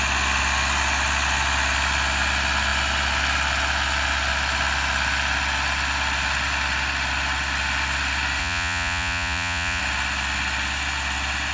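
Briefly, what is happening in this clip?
Massey Ferguson 375 tractor's diesel engine running steadily under load while pulling a disc harrow, a constant low drone that slowly fades as the tractor draws away.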